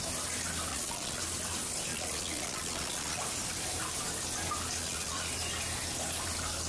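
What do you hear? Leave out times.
Water falling and dripping steadily over a small stacked-stone garden cascade, with a low steady hum underneath.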